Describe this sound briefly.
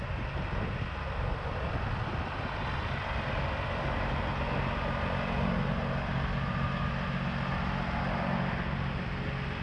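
Semi trucks with tall exhaust stacks rolling past one after another on a gravel road, their diesel engines running with a steady low drone.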